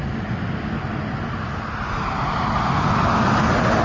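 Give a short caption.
A car approaching along a highway.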